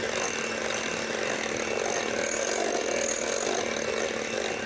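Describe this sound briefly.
Handheld electric mixer running steadily with a constant motor hum, its beaters whisking butter, sugar and egg in a glass bowl as they are creamed into a smooth batter.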